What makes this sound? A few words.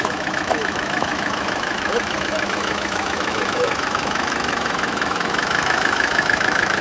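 motor scooter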